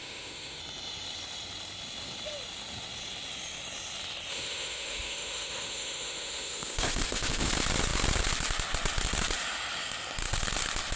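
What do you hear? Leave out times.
Ground fountain firework spraying sparks with a steady hiss.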